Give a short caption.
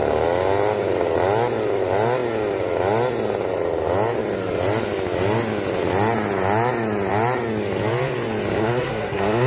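Small two-stroke engines on a homemade motorized bicycle running at a steady high speed.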